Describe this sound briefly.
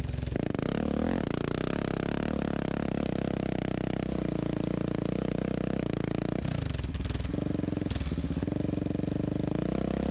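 Off-road engines running on a rocky dirt trail: first the Yamaha Raptor 700 ATV's single-cylinder engine under way, with gravel clattering and scraping underneath.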